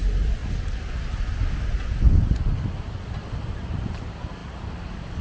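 Car traffic going around a roundabout, with wind buffeting the microphone as a low rumble that swells briefly about two seconds in.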